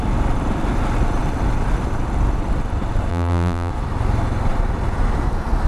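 Royal Enfield Himalayan BS6's 411 cc single-cylinder engine running steadily while riding, with road noise, heard as a dense low rumble.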